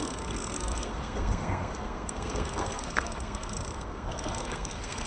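Spinning reel being cranked to bring in a hooked fish, with scattered light clicks, over the steady rush of a shallow creek and a low rumble.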